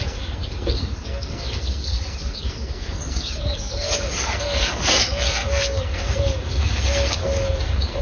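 Birds calling, with one bird repeating a short, low note about ten times in the second half, over a steady low rumble.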